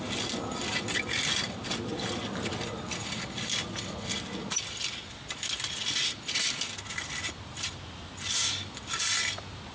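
Dry granules shaken from a bag, pattering and crackling onto soil and stones. About four and a half seconds in this gives way to a rake scraping through the dirt and gravel in separate strokes, the last two the loudest.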